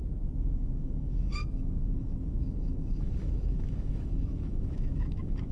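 Low, steady rumbling drone of horror-film ambience. There is one short high squeak about one and a half seconds in, and a run of quick squeaks or creaks over the last second and a half.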